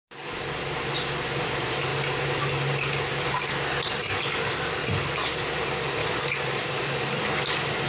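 Hands kneading and turning raw pork belly in a stainless steel bowl: irregular wet squishes and slaps with light clinks against the bowl, over a steady low hum.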